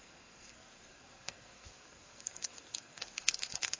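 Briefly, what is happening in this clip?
Plastic wrapper of an O-Pee-Chee hockey card pack crinkling and tearing as it is opened by hand: a few faint clicks.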